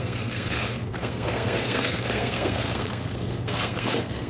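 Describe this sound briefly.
White tissue paper crinkling and rustling as it is pulled away by hand, in many quick crackles.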